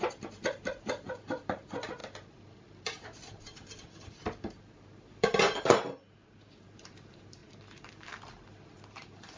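Kitchen knife scraping and tapping along the sides of a metal baking tray, about four quick strokes a second, loosening a baked Swiss roll sponge from the tin. A few scattered ticks follow, then a louder clatter lasting about half a second, just after five seconds in.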